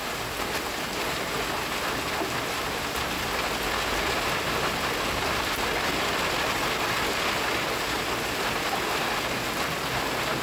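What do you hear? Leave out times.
Steady rain falling, an even hiss with a few louder drips and taps, growing a little heavier later on.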